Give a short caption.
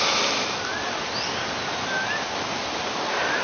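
Outdoor ambience.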